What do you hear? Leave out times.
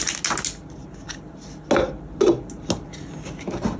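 Packaging being handled and opened.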